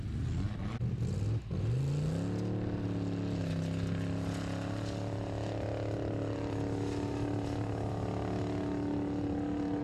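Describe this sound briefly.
Formula Offroad hill-climb car's engine working hard on the climb.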